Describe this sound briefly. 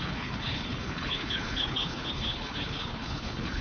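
Steady, fluttering low rumble of outdoor ambience.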